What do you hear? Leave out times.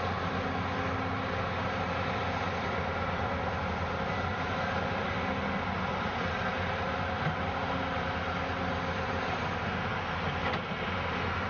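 Caterpillar 375 excavator's diesel engine running steadily under load as it digs and swings to load a dump truck.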